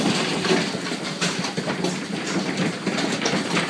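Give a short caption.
Large hailstones pelting down in a heavy storm: a loud, steady clatter of countless impacts.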